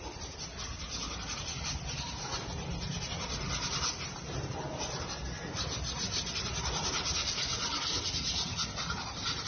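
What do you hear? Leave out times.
Pencil lead scratching on paper in quick back-and-forth shading strokes, faint and rapid.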